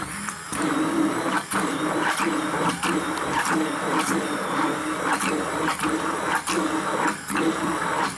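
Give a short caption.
Stick hand blender running in a wide-mouth quart glass jar, blending a thick garlic and olive-oil dressing with cilantro.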